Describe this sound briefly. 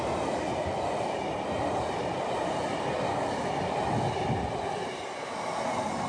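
Freight train of aggregate hopper wagons passing close by at speed: a loud, steady rumble and clatter of the wagons' wheels on the rails.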